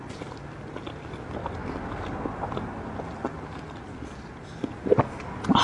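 Close-miked chewing of raw small squid sashimi, with soft wet mouth sounds and small clicks. A few louder smacks come near the end, then one loud brief mouth sound.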